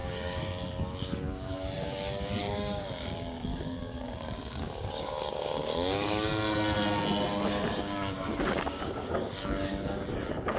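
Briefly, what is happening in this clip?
GP 178cc gas engine of a giant-scale Extreme Flight Slick 580 aerobatic model airplane, swinging a 30x13 Falcon propeller, running in flight.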